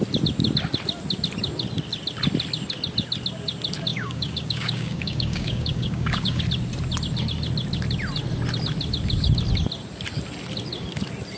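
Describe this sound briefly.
Small birds chirping.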